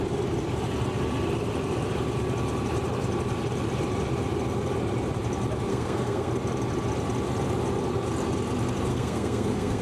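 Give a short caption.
Drag-race street cars idling in the staging lanes, a steady low engine rumble with no revving.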